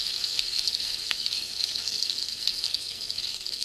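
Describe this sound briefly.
Bacon strips frying in a cast-iron skillet.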